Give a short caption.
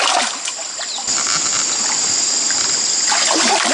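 Hands splashing and sloshing through shallow muddy water while groping for fish, in irregular bursts of splashes and trickles, over a steady high-pitched drone.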